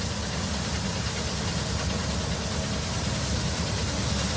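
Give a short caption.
Case IH 4130 combine harvester running while harvesting dry soybeans: a steady engine and machinery drone under a dense hiss, growing slowly louder as it passes close by.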